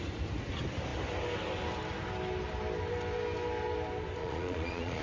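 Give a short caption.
Amtrak Coast Starlight double-deck passenger cars rolling past close by with a heavy, steady low rumble.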